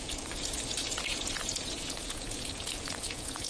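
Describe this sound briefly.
Bacon sizzling in a frying pan: a steady hiss dotted with many small sharp pops and crackles.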